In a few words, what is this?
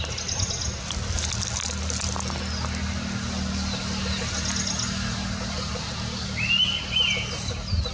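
bird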